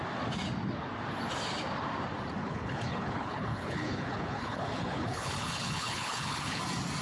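Renfe UT-440 electric multiple unit approaching on curved track, a steady rumble with short bursts of high-pitched wheel squeal that turn continuous about five and a half seconds in.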